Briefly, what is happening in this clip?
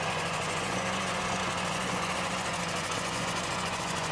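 Tractor engine running steadily, heard from inside the cab, heavy in the bass.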